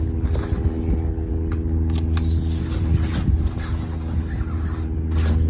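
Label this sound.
engine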